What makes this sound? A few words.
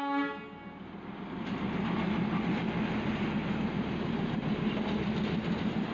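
diesel locomotive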